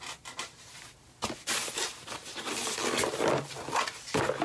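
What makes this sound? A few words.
rummaging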